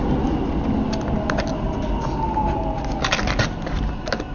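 Subway train running, heard from inside the car: a steady low rumble with a faint whine that slides slightly down in pitch midway. A few light clicks of a plastic compartment box being handled come in the second half.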